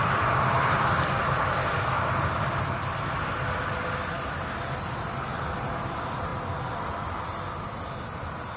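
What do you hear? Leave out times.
Insects chirring steadily in the waterside vegetation, a constant high-pitched hum with faint pulsing.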